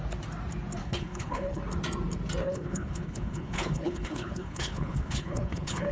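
A Howard Miller mantel clock's Kieninger mechanical movement ticking, with quick short ticks about four times a second.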